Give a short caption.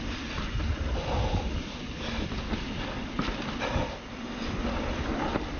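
2021 Trek Slash 7 mountain bike riding down a dirt flow trail: a constant rumble of tyres on dirt, with the bike's chain and parts rattling over the bumps.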